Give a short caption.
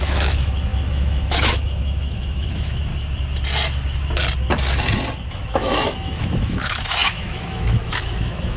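Steel brick trowel working mortar and bricks as a course is laid: irregular sharp clicks and scrapes of steel on brick and mortar as mortar is cut off and bricks are tapped down. A steady low rumble runs underneath.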